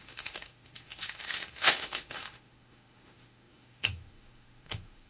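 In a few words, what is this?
pack wrapper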